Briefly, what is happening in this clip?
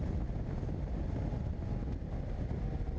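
BMW R1150GS boxer-twin motorcycle riding at road speed, its engine under a heavy rush of wind on the microphone.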